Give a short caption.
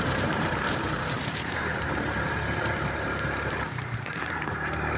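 Motorcycle engine running with wind and road noise while riding along.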